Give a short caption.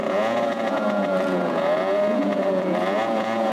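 A stunt vehicle's engine in a well-of-death arena, revving up and down over and over.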